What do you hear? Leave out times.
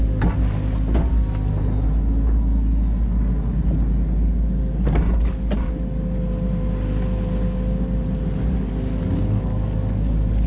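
New Holland Kobelco E50.2 mini excavator's diesel engine running steadily under working load, heard from the cab.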